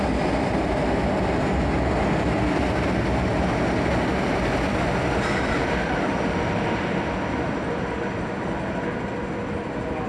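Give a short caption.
MTR Kwun Tong Line metro train pulling out of the station into the tunnel: wheels and motors running steadily, with a whine rising in pitch as it gathers speed.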